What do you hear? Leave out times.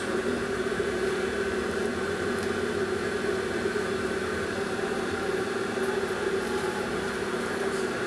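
A steady mechanical hum with a few faint ticks.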